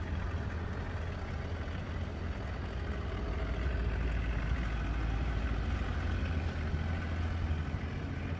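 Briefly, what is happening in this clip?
Ford Ranger ute's engine running at a steady idle.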